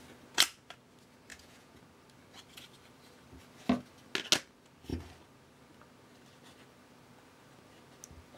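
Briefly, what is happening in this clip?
Thumb-typing on a prototype TOHKBD slide-out phone keyboard.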